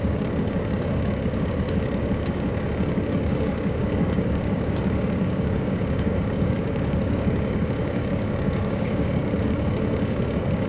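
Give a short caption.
The Caterpillar C13 ACERT diesel of an MCI D4500CL coach running steadily, heard from aboard the bus, with no revving up or down.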